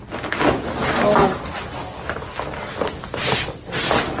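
Camping cot's fabric bed rustling and poles knocking as the poles are slid into the fabric sleeves, with a series of short swishes and one sharp knock about one and a half seconds in.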